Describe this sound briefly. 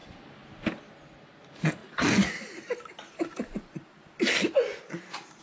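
Stifled laughter.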